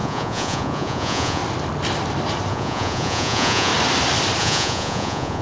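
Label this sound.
rustling leaves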